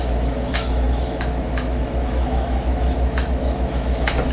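A handful of faint, scattered clicks and taps, most likely from a plastic airsoft pistol and paper being handled while a shot is set up, over a steady low hum.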